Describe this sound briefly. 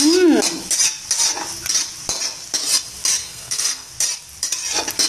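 Metal spatula scraping and stirring garlic and onion sautéing in hot oil in a metal wok.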